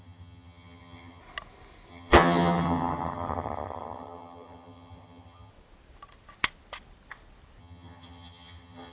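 A large firecracker exploding inside a brick bunker: one sudden, very loud bang about two and a half seconds in, echoing and dying away over about two seconds. A few light clicks and cracks follow a few seconds later.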